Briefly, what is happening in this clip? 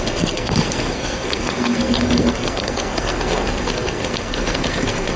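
A litter of young rat pups scurrying over a fabric cushion: a light patter of small claws with scattered faint clicks and scratches.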